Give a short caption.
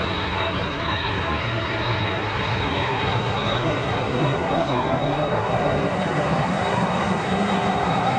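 Airbus A330 jet engines running with a steady rushing noise and a faint high whine.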